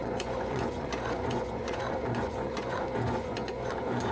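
Sewing machine starting up and stitching slowly and steadily, a steady motor hum with a regular knock from the needle mechanism.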